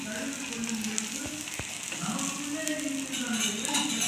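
Pearl-millet dosa batter sizzling on a hot nonstick tawa: a steady frying hiss with fine crackles, and a voice faintly in the background.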